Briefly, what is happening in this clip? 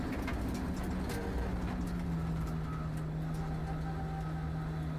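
Peugeot 306 rally car's engine heard from inside the cabin at speed on gravel, its pitch rising and falling with the throttle over a steady low road rumble.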